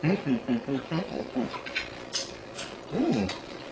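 Wordless vocal sounds from a man eating: humming and murmuring in the first second and a half, and a short one about three seconds in. Between them come a few sharp clicks of chewing and mouth sounds. A faint steady hum runs underneath.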